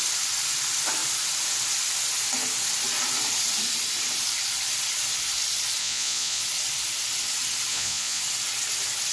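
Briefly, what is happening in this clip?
Potato fries deep-frying in hot oil, a steady sizzle, with a few short clinks of a metal slotted spoon against the pan as the fries are lifted out.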